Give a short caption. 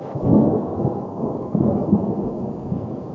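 Wind buffeting the microphone.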